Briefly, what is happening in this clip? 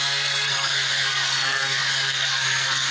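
Cordless oscillating multi-tool running steadily with a rubber-covered polishing finger pressed against an aluminum motorcycle cylinder head, working in metal polish.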